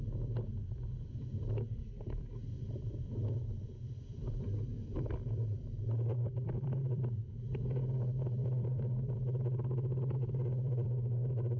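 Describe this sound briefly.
Speedboat engine running at speed, a steady low drone, with sharp knocks and splashes as the hull hits the rapids.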